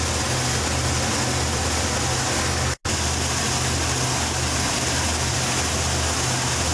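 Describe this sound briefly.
Engine of a wooden river taxi boat under way, running with a steady low pulsing beat over a constant hiss of water and wind.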